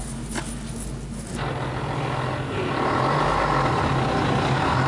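A few light clicks at first, then from about one and a half seconds in a diesel truck engine running steadily, growing louder about three seconds in.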